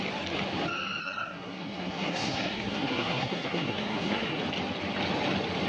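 Foundry noise during a pour of molten SG iron from a tilted induction furnace into a ladle: a loud, steady rumbling noise with a low hum underneath. About a second in, a brief high whistle sounds.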